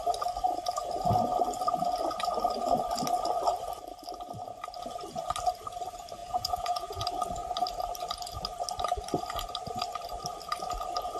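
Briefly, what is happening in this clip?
Muffled underwater sound picked up through a camera's sealed dive case: many small irregular clicks and crackles over a steady hum.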